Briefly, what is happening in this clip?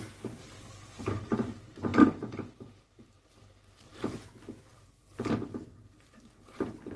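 A silicone spatula stirring chickpeas in a thick masala gravy in an aluminium pot, with irregular scrapes and knocks against the pot.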